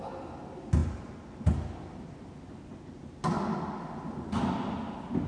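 A volleyball being hit by hands and rebounding off the walls of an enclosed racquetball court in a wallyball rally: about five sharp smacks, each with a short echo.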